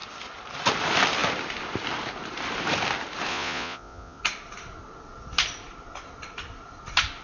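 Tent fabric rustling and flapping as a large hot tent is unrolled and shaken out on snow. It stops abruptly about four seconds in, and a few sharp clicks follow.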